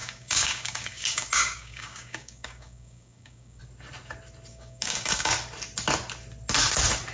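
Kitchen scissors snipping through raw lobster tail shells: a run of sharp clicking snips in the first second and a half, a lull, then another run of snips from about five seconds in.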